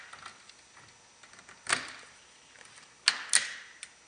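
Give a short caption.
Sharp plastic clicks and knocks of T12 LED tubes being handled and pushed into a shop light fixture's lamp sockets: several separate knocks.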